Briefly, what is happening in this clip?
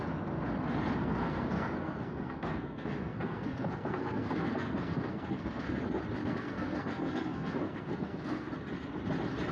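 A passenger train's coach wheels running on the rails, heard from the open doorway of a moving carriage as a loud, steady rumble and rattle.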